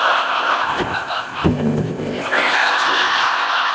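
Sitcom studio audience laughing, the laughter easing briefly about halfway through and then swelling again.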